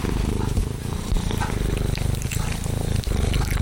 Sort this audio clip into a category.
Sound effects > Animals